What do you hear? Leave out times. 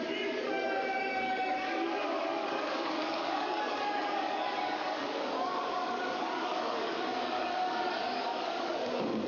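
Water polo match sound in an indoor pool: players' shouts over splashing water.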